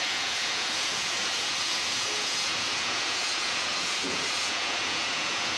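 Large log band sawmill running, a loud steady mechanical din with a strong hiss.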